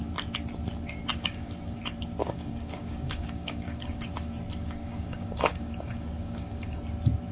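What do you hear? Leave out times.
Cat eating wet pâté-style food from a stainless steel bowl: faint, irregular chewing and smacking clicks over a low steady hum.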